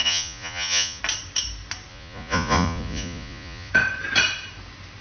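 Metal slotted spoon scraping, tapping and clinking against a metal cooking pot and a bowl as chopped vegetables and garlic paste are scraped in: a string of sharp clinks and knocks, loudest about halfway and again near four seconds in, one with a brief metallic ring.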